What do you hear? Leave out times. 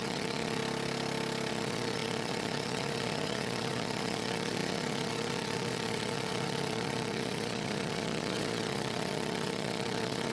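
Pump boat engine running steadily under way.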